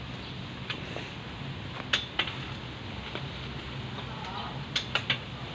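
Hanging bamboo swing on metal chains swaying, its chains and seat giving sharp, irregular clicks and creaks, with a little cluster of clicks near the end, over a steady low hum.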